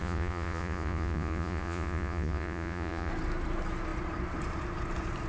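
Sport-fishing boat's engine humming steadily, under a steady rush of wind and water.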